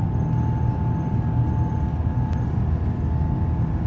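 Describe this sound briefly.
Airbus A350-900's Rolls-Royce Trent XWB engines at takeoff thrust, heard from inside the cabin.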